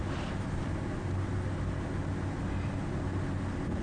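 A steady low background hum.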